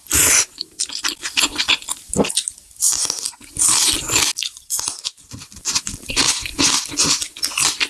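Close-up eating sounds of a person chewing green onion kimchi and black bean noodles: many short, sharp crunches and wet mouth noises in quick, irregular succession.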